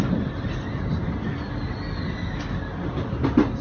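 Inside a moving Heathrow Express electric train: the steady low rumble of the carriage running on the rails, with scattered light clicks and a short knock about three and a half seconds in.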